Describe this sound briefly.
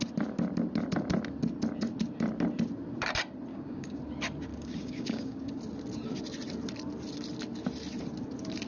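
Coloured ice cubes being pounded with a stone mortar and pestle.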